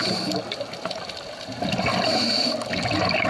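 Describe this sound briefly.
Scuba diving regulator underwater.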